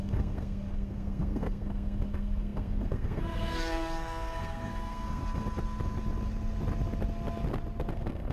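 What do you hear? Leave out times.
Toyota 86's flat-four engine under acceleration, heard from inside the cabin.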